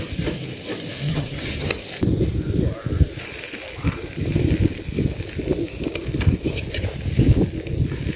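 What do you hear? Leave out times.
Food sizzling in a frying pan on a portable gas camping stove.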